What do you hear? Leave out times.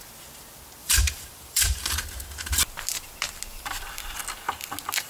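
A shovel digging into soft garden soil, in a quick series of sharp scrapes and heavy thuds as the blade cuts in and dirt drops.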